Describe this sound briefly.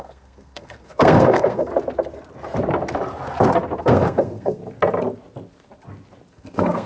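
Rough-sawn wooden lumber slabs being handled and stacked: a string of sudden knocks and clatters of wood on wood.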